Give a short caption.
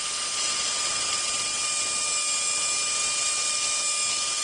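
Mini lathe running, a steady whine over a hissing noise, as a tool on the hand-fed compound slide turns a Morse taper on mild steel stock.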